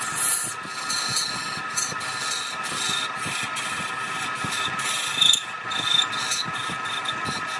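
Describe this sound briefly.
Wood lathe running with a steady whine while the spinning wood is scraped in uneven strokes.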